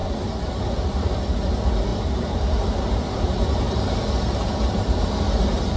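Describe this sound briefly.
Steady rushing roar of river water spilling over a low dam weir and running past the wading angler, with a deep rumble underneath.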